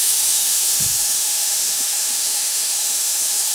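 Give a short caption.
Electric wood lathe running with a steady hum while hand-held sandpaper rubs against the spinning wood blank, making a continuous loud hiss.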